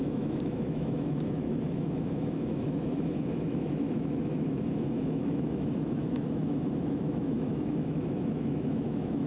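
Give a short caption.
Steady cabin noise inside an Airbus A319 in descent: a low, even roar of airflow and jet engines, unchanging throughout.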